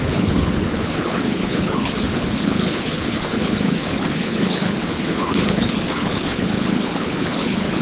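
Cat purring, a low rumble that swells and fades about once a second with its breathing, with faint bird chirps in the background and one brief click about five seconds in.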